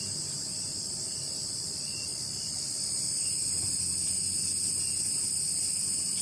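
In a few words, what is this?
insects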